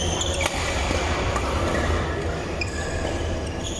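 Badminton rally: rackets striking the shuttlecock in a few sharp hits, with sneakers briefly squeaking on the court floor, over a steady hum in a reverberant hall.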